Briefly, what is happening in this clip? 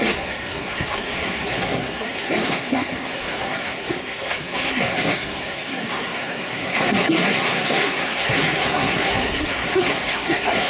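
Water rushing and splashing without a break, with irregular louder splashes.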